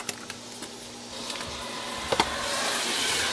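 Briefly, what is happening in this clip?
Scattered light clicks and taps of hand work on a plywood panel being freed from a window opening.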